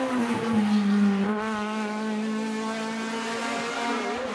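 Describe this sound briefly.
Rally car engine revving hard as it accelerates, with a brief dip in pitch at a gear change.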